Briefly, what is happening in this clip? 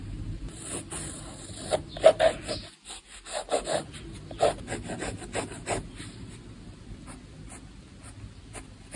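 Blue coloured pencil scratching on sketchbook paper in quick repeated hatching strokes, faint and uneven.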